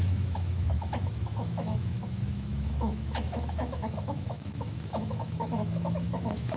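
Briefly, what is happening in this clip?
Squirrel giving soft, rapid clucking calls in repeated short runs, with a sharp click or two in between.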